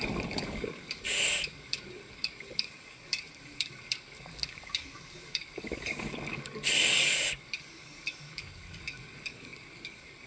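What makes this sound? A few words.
scuba regulator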